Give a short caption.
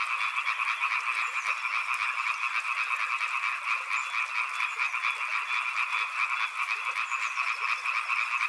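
A chorus of frogs calling.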